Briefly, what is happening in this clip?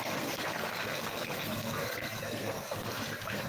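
Pot of chickpea curry boiling and being stirred with a wooden spoon: steady bubbling and sloshing of the liquid.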